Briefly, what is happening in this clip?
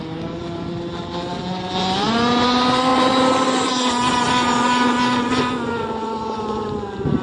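Pro Boat Rockstar 48 radio-controlled catamaran's brushless electric motor whining at speed across the water. The pitch rises and falls with throttle and turns.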